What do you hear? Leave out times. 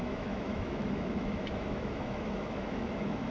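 Steady low hum of a stationary car's cabin, its engine idling and the air conditioning blowing, with no sudden sounds.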